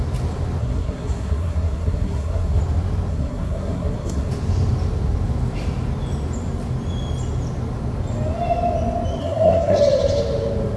Recorded from the bathroom of a rented apartment. The dog howled and barked all day.
Zoom H2 internal mics.